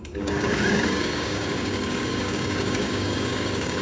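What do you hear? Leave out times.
KitchenAid food processor: a series of sharp plastic clicks and knocks as the bowl and lid are handled and fitted.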